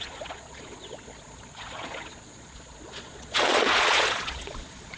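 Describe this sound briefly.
Water trickling and splashing in shallow pools.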